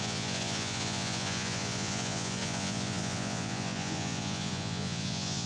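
A 7½-inch gauge miniature railway locomotive hauling riders, running with a rapid, even beat of about a dozen pulses a second that slowly fades as the train pulls away.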